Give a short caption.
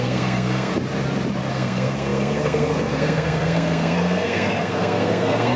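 Jeep Wrangler engine running off-road, its pitch rising and falling as it is revved, with people's voices over it.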